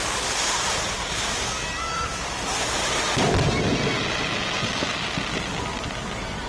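An aerial fireworks shell bursting with one loud boom about three and a half seconds in, its rumble rolling on for a second or two over a steady background noise.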